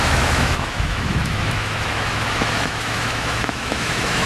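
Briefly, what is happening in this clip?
Heavy rain falling on flooded pavement, a steady hiss.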